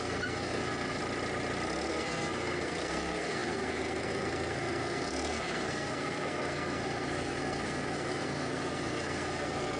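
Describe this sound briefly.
Propane-fuelled forklift engine running at a steady idle, with a few brief changes in engine speed.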